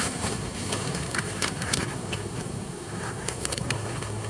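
Steady low hum of a colony of Russian-Carniolan honey bees buzzing around a newly installed hive, with scattered sharp clicks and rustles of handling and footsteps over it.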